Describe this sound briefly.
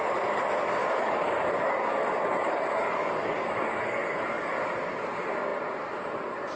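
CSR-built metro train pulling out of an underground station, with a noisy traction-motor whine over the rumble of wheels on rail.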